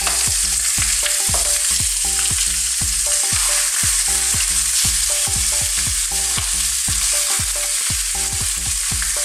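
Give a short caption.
Pork ribs frying in hot oil in a pan: a steady sizzle throughout.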